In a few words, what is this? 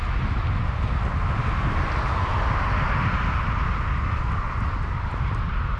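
wind noise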